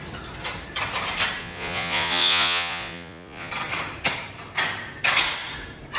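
About ten short mechanical scrapes and clicks at uneven intervals.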